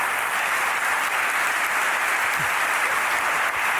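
Sustained applause from a large audience: steady, dense clapping.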